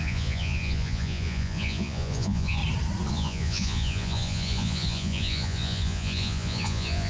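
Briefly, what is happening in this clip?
Small birds chirping over and over in quick short notes, over a steady low rumble.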